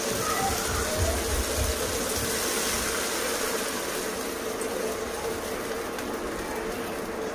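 Chopped vegetables sizzling in hot oil in a non-stick frying pan; about three and a half seconds in, water is poured in from a steel tumbler and the sizzle dies down to a softer simmer.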